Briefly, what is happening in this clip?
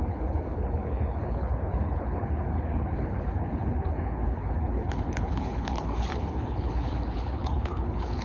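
Wind rumbling on a handheld microphone in woodland, with rustling and crackling of leaves, stems and undergrowth being brushed and stepped through.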